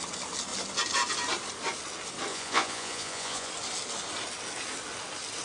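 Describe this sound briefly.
Water spraying from a garden hose onto a motorcycle to rinse off soap.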